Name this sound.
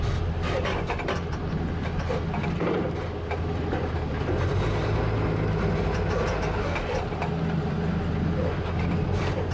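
reverse alarm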